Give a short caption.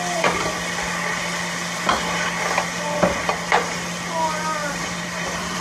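Vegetables sizzling in a stainless steel pan on high heat.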